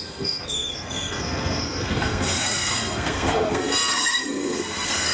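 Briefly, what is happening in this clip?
Passenger train of stainless-steel cars rolling past close by, the wheels clattering over the rails with a sustained high squeal from the running gear.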